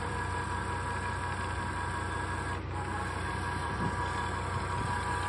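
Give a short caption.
Crawler-mounted ground-screw driver running steadily as it installs a screw pile, its engine and drive giving a constant mechanical hum with steady tones.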